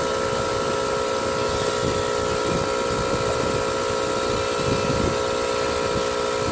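Electric tattoo machine running with a steady, even buzz as the needle works into skin.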